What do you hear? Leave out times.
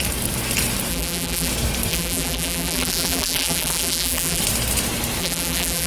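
Broccoli fritters pan-frying: a faint, steady sizzle with scattered crackles.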